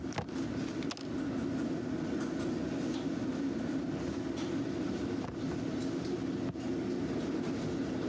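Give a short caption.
Steady, loud roar of a commercial gas wok range and its kitchen extraction, with a few sharp metal clanks from the wok and ladle.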